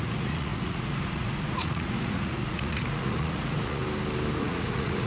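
Schipperke puppy giving a few short, high yips about one and a half and two and a half seconds in, over a steady low background hum.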